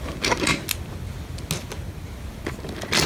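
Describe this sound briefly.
Handling noise.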